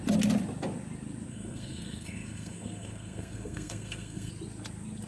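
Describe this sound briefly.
A civet feeding on its prey on wooden slats.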